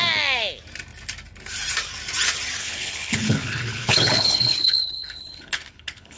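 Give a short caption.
Clicks, knocks and rattles from a plastic toy monster-truck train with rubber tyres being handled.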